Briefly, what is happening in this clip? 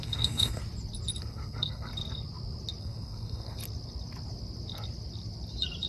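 Steady high-pitched chirring of insects.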